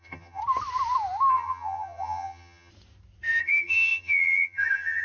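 A person whistling. First a low, wavering whistle for about two seconds, then after a short pause a higher whistle that steps up and down and ends in a long trilled note.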